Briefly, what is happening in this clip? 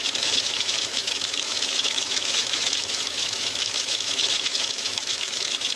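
Hail pelting a window: a dense, steady clatter of countless small hailstones ticking on the glass, mostly high and bright.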